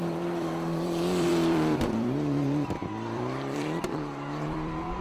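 Rally car engine at high revs as it powers through a loose dirt corner, its pitch dropping and climbing again twice with a sharp crack at each change, over a hiss of thrown gravel.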